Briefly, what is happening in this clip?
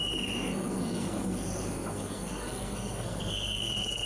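A steady high-pitched insect chorus of crickets or cicadas.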